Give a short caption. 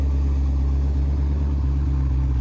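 Twin-turbo intercooled small-block Ford V8 of a 1964 Ford Fairlane 500 approaching, its engine note swelling and sliding in pitch.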